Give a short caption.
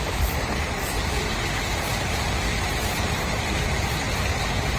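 Steady outdoor background noise.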